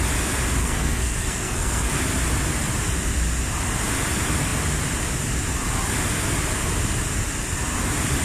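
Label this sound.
rowing machine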